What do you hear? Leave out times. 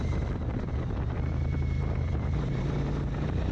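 Suzuki V-Strom 1000's V-twin engine pulling a motorcycle through bends, its pitch rising and falling several times with the throttle, under heavy wind noise on the camera microphone.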